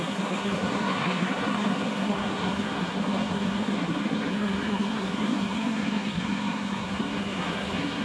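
Helicopter in flight, its rotor and turbine engine making a steady drone that eases off slightly toward the end.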